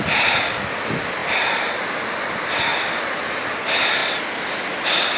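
Steady rush of the Firehole River's whitewater rapids, with heavy breathing puffs about once a second from someone out of breath after climbing a steep slope.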